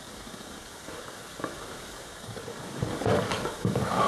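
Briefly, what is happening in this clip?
A cardboard mailer box being opened by hand.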